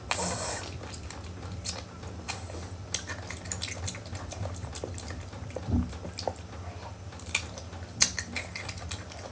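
Close-up chewing and crunching of raw green mango: crisp bites and wet mouth clicks and smacks at irregular moments, over a low steady hum.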